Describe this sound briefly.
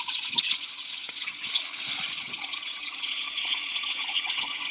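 Vortex water fountain running.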